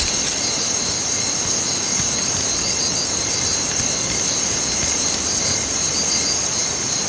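Crickets chirping in a steady, rapid, even pulse, with a couple of sharp clicks near the end.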